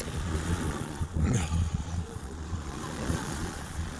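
Wind buffeting the microphone in uneven gusts, with a brief stronger rush about one and a half seconds in.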